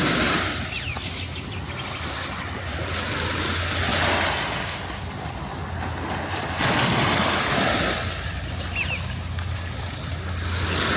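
Small sea waves lapping and washing over a rocky shore and wet sand, rising and falling in four washes about every three to four seconds.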